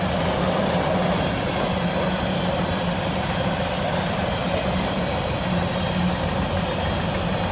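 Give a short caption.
Freight train's covered hopper cars rolling past: a steady rumble of steel wheels on rail.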